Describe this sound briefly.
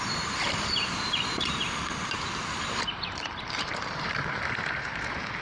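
Campfire cooking sounds.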